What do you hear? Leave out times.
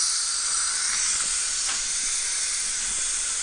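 Steady high-pitched hiss of dental suction, with a few faint instrument clicks.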